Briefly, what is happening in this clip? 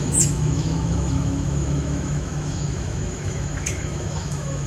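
Short high-pitched animal squeaks.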